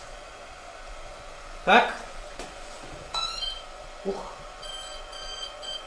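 Hobbywing Platinum 200A brushless speed controller sounding its power-up tones through the motor as the battery is connected: a quick run of tones about three seconds in, then a string of short, even beeps near the end, the signal that the controller has powered up and sees the motor.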